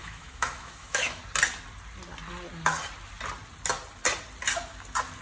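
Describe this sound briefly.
Metal spatula scraping and knocking against a metal wok in about a dozen quick strokes, stir-frying beef and vegetables over a sizzle.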